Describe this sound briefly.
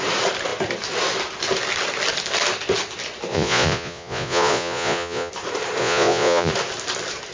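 Hands handling packaging: a cardboard box is turned and its flaps are opened, a foam sheet is pulled out, and plastic bags crinkle, with frequent small knocks and scrapes.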